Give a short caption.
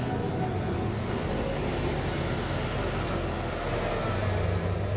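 BelAZ mining dump truck driving past close by: its engine running loud and steady, with a high whine that rises and falls.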